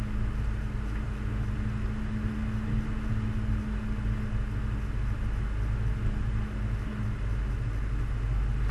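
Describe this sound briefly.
A 4x4's engine running steadily under load as it climbs a rough dirt track, with a deep rumble from the vehicle over the ruts.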